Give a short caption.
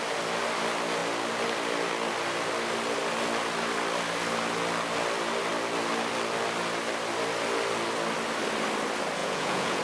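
Engine sound of a Fairchild C-119 Flying Boxcar's twin radial piston engines running with the propellers turning, played by the scale model's built-in sound system.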